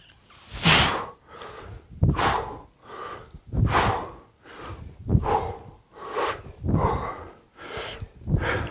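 A man's sharp, forceful breaths, repeated in a steady rhythm while he swings a kettlebell.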